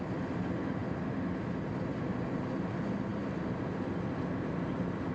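Steady low drone of a pusher-type cargo ship's diesel engine, heard across the water as it passes.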